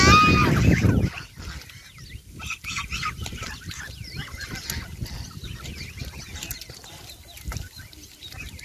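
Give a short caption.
A flock of domestic geese honking.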